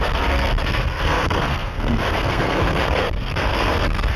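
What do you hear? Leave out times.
Deafening roar of lava blasts where the flow enters the sea.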